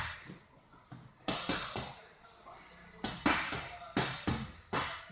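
Punches and kicks smacking against focus mitts in quick bursts of two or three strikes, each hit echoing off the room.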